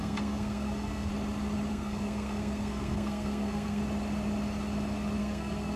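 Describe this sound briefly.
A heavy truck engine running steadily at a constant pitch.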